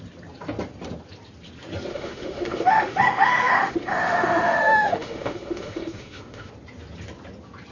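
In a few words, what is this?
rooster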